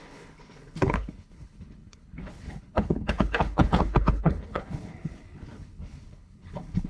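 Handling noise from a camera being picked up and set back down close to its microphone: a thump, then a quick run of sharp taps and knocks, and a few more knocks near the end.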